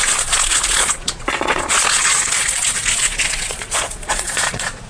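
Clear plastic packet crinkling and crackling as it is handled and opened to take out a new pump water seal, with small clicks among the rustle; it dies down about four seconds in.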